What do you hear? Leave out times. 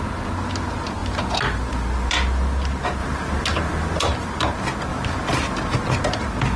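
Irregular light clicks and taps of a hand screwdriver backing out the screws that hold a desktop computer's power supply, with the small metal screws set down on a wooden desk.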